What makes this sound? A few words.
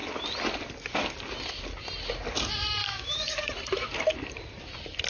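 goat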